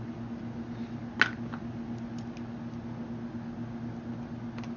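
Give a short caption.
Small taps and clicks of a metal jeweler's screwdriver against the iPad 2's LCD connector as its locking latch is flipped up.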